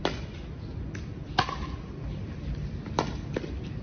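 Pickleball rally: paddles hitting the hollow plastic ball, six sharp pops in all at uneven spacing, the loudest about one and a half seconds in.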